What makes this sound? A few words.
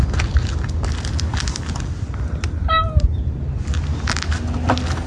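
cat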